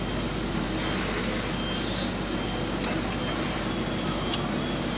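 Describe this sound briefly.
Automatic armature testing machine running.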